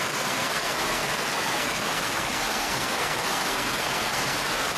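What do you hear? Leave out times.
Small creek running: a steady, even sound of flowing water.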